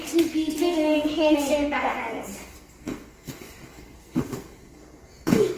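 A girl's voice held on a fairly level pitch for about two seconds, then several sharp slaps, the loudest near the end: hands and feet coming down on a vinyl-covered folding gymnastics mat.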